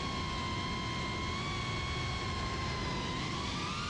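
Cinewhoop FPV drone's motors and ducted propellers running with a steady high whine, rising in pitch near the end as the throttle comes up.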